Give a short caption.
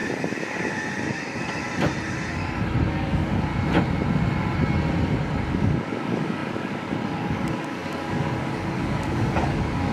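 Doosan crawler excavator's diesel engine running under load.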